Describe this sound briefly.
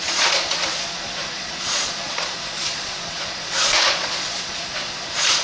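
Sewer inspection camera and its push rod being fed down a 4-inch sewer pipe: intermittent scraping and knocking.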